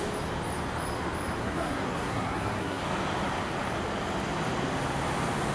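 Steady city street traffic noise, with a brief hiss right at the start.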